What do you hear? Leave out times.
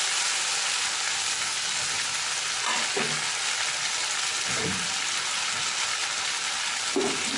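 Chicken and jackfruit pieces sizzling steadily in hot oil in a cast iron kadai, with a few sharp knocks scattered through.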